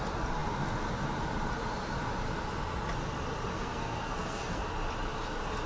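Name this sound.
car interior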